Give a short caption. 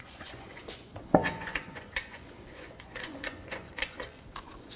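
Lug nuts being threaded by hand onto the wheel studs of an alloy wheel: light metallic clinks and rattles.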